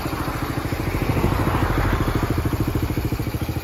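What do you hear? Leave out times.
Honda Gorilla Z50J's small four-stroke single-cylinder engine running through an aftermarket full exhaust.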